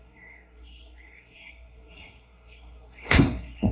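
A golf iron striking a ball off a turf hitting mat: one sharp strike about three and a half seconds in, followed about half a second later by a second, duller thump. Faint bird-like chirps run throughout.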